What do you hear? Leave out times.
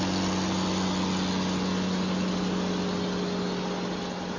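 Vehicle engine running at a steady pitch.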